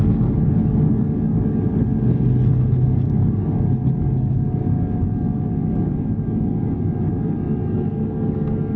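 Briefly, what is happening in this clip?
Jet airliner cabin noise during takeoff and initial climb: the engines at takeoff thrust give a steady hum of several tones over a heavy low rumble.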